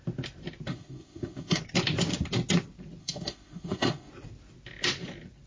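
Irregular small clicks and taps of a thick battery cable lug and its hardware being worked by hand onto a busbar stud. There is a sharper click about three and a half seconds in and the loudest about four and a half seconds in.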